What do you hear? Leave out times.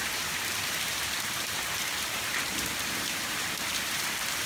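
Heavy thunderstorm rain mixed with small hail pelting brick pavers: a steady dense hiss with scattered sharp ticks of hailstones striking.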